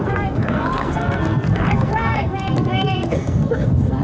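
Indistinct shouts and calls from girls' soccer players and sideline spectators, several short calls over general outdoor noise.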